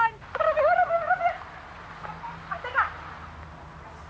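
A high-pitched voice calling out from a home video playing on a television, for about a second and a half, then faint room sound with a short rising call near the end.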